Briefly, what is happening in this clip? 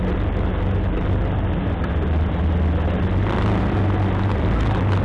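CFMoto UForce 600 side-by-side's single-cylinder engine running steadily at low trail speed, a loud, even low drone with no marked revving.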